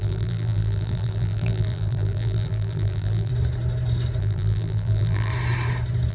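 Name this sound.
room tone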